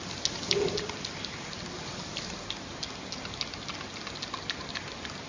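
Miniature dachshund licking and gnawing a raw lamb shank: faint, scattered wet clicks and smacks from its mouth on the meat, busier in the first half and thinning out later.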